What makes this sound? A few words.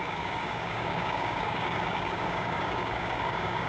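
food processor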